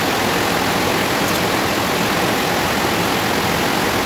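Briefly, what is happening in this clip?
Round fritters deep-frying in hot oil in a pan, a steady sizzle with no breaks.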